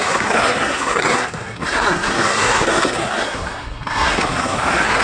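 Skis scraping over groomed snow in three long swells, each broken off by a short dip, with wind rumbling on the microphone at speed.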